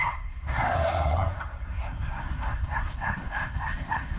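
Children squealing and shouting while playing in the snow: a loud, high shriek at the start, a burst of shouting about a second in, then a run of short yelps.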